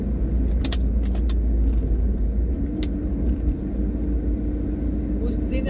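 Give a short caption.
Car driving along a road, heard from inside the cabin.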